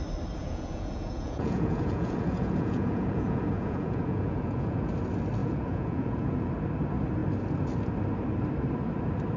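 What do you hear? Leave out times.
Steady cabin noise of a Boeing 737 MAX 8 airliner in cruise: a broad low rumble of airflow and CFM LEAP-1B engines with a faint steady hum.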